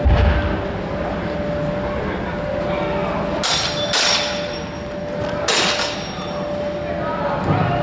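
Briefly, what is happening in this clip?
Steel longswords clashing in a fencing exchange.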